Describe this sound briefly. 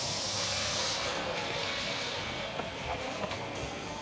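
High-speed automatic kitchen towel roll bundle packing machine running: a steady mechanical din of conveyors and rollers.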